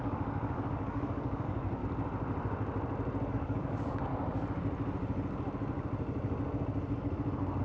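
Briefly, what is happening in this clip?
Motorcycle engines idling steadily at a standstill, an even low hum that stays level throughout.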